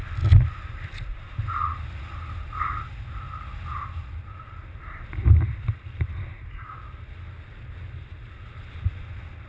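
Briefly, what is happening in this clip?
Wind rushing over a helmet-mounted GoPro camera in wingsuit flight.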